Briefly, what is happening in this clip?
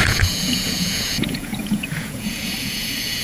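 Scuba diver breathing through an open-circuit regulator underwater: a short hiss on each inhale alternating with a longer low rumble of exhaled bubbles, about five breaths in all.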